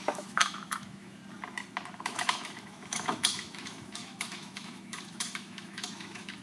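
Irregular light clicks and taps of a plastic wicker bill strip being handled and positioned against a car's rear spoiler while a bolt is fitted by hand into a rivet nut.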